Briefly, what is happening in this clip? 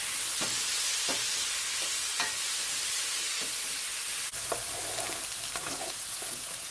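Potato pieces frying in hot olive oil in a pot.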